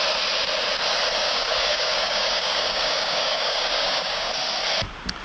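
Spirit box radio giving out steady white-noise static through its small speaker, a constant hiss that is switched off abruptly near the end.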